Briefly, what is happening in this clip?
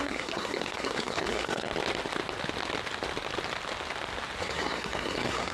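Rain falling on a dome tent's fabric.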